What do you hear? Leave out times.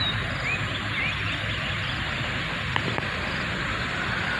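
Small birds chirping repeatedly in short high calls over a steady outdoor background hiss and low rumble.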